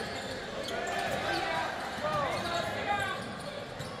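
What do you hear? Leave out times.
Live basketball play in a large gym: the ball dribbling on the court floor and sneakers squeaking in short chirps, over players' and spectators' voices, all echoing in the hall.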